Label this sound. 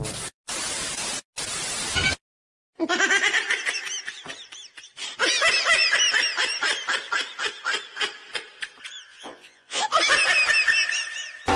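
laughter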